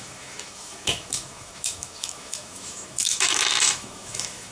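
Plastic K'nex construction pieces clicking and rattling as they are handled and fitted together. There are several sharp separate clicks, a short dense rattle about three seconds in, and a loud click at the end.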